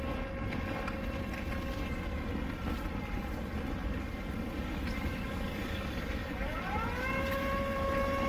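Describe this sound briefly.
Air-raid siren wailing.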